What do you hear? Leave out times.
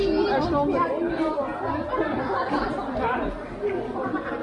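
Chatter of several passersby, with overlapping voices in conversation as people walk by.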